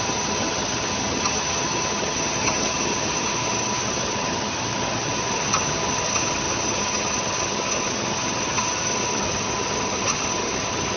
Poznan, Jezyce district, at the office, bathroom - glitchy halogen lamp
a small halogen light in the bathroom buzzing.
Poznań, Poland, 6 March